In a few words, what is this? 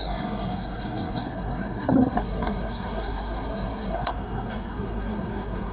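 birdsong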